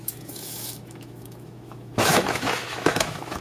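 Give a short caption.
Crinkling and rustling of grain packaging as a mixed-grain blend is scooped out by hand and dropped into a rice cooker pot of seasoned liquid. It comes in two spells.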